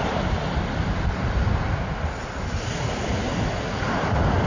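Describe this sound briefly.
Small waves breaking and washing up a pebble beach, rising and falling in swells.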